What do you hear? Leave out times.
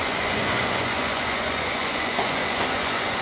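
Car body shop floor with industrial welding robots at work.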